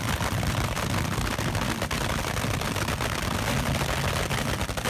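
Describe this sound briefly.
Drag-racing engines running in a loud, steady, overloaded rumble.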